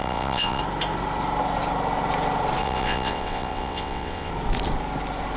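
Wrench clinking on the steel bolts of a manure auger's hanger plate: a few sharp metal clicks, with the loudest cluster about four and a half seconds in, over a steady machine hum.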